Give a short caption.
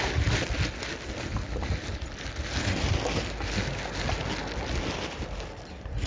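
Rottweilers lapping and chewing yogurt from a metal pan: a dense, irregular run of wet licking and smacking sounds.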